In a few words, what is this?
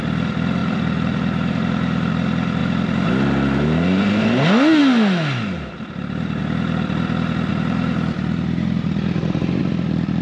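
motorcycle engine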